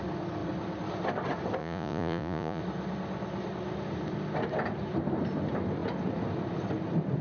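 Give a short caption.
ELEX81A backhoe's engine running steadily under hydraulic load while its rear bucket drags and spreads wet mud and broken sod, with scattered knocks and scrapes.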